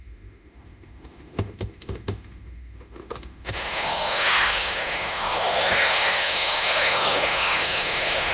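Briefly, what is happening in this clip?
A suction-cup circle glass cutter's wheel scoring sheet glass.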